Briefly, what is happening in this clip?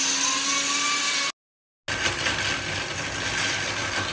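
Countertop blender running, grinding nuts and pitted dates into a sticky laddu mixture.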